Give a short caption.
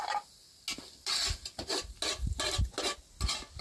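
Irregular clatter and scraping of things being handled, a quick run of short knocks and scrapes.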